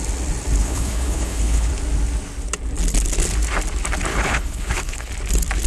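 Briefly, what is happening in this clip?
Hardtail mountain bike riding over dirt and loose stones, its tyres crackling and crunching, under a steady low rumble of wind on the microphone.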